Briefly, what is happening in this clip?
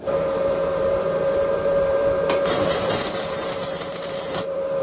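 Steel clanks, knocks and scraping as the welding-table frame is handled and its caster fittings are worked by hand.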